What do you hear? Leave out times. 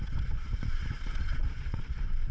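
Mountain bike rolling over a leaf-covered dirt trail, heard from the bike itself: an uneven low rumble and rattle from the tyres and frame over bumps, with wind on the microphone and a few sharp knocks.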